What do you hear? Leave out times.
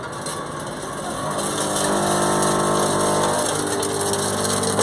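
Automatic pouch packing machine with its weigher running: a steady mechanical hum broken by repeated clicks and clacks from its moving parts.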